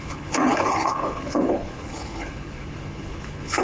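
Sewing-machine leather belt being handled and fed down through the wooden table: a few light knocks and a short scraping rub against the wood.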